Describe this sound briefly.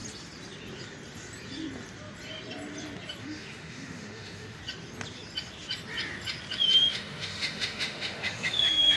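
Birds chirping in quick runs of short high notes.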